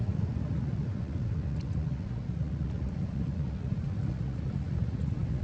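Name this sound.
traffic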